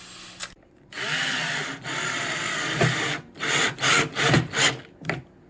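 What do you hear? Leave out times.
Cordless drill/driver driving a screw through a steel drawer slide into a wooden tray side.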